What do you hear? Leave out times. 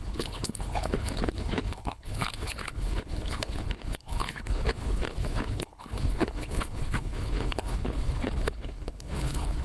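Crunching and chewing of a lump of dried loess clay, right up against the microphone: dense, crackly crunches that go on throughout.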